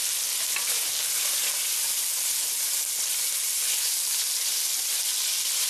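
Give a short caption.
Flaked saltfish frying in hot oil in an enamelled cast-iron pot: a steady sizzle that starts suddenly as the fish goes in.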